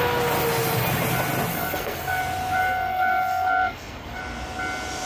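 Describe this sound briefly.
Locomotive-hauled passenger train (EF65 electric locomotive with Salon Car Naniwa coaches) passing close by: a steady rumble of steel wheels with clickety-clack over the rail joints and a few brief squealing tones.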